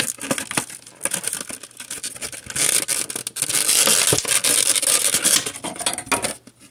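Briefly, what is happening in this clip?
Clear plastic blister insert of a Pokémon card tin being handled and pulled out, crinkling and crackling with many small clicks.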